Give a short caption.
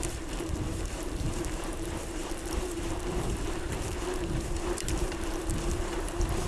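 Outleap Hercules fatbike riding over packed snow: a steady low rumble from the wide tyres with wind on the microphone, a steady hum and a few sharp clicks.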